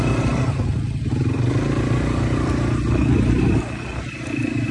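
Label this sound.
quad bike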